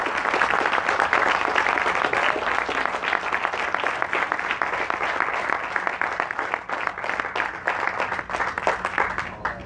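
Audience applauding: many hands clapping, gradually thinning out and dying away near the end.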